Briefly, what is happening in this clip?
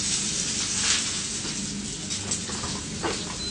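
Chicken mince frying in a pan: a steady sizzle and crackle, with a couple of short clatters from the spatula and a steady low hum underneath.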